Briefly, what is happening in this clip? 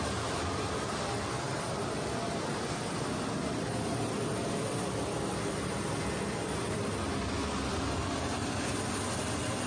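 Steady jet aircraft noise with a constant high whine over a low rumble.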